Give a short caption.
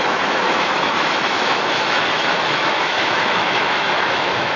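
Boeing 737-500's CFM56 turbofan engines on landing roll-out.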